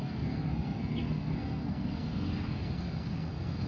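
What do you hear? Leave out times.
Road traffic passing close by: car and motorcycle engines running.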